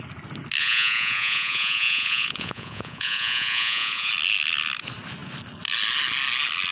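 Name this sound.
fishing reel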